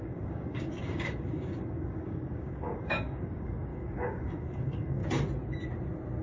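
A dog giving a few short, sharp barks, spaced irregularly, the loudest about five seconds in, over a steady low hum of traffic.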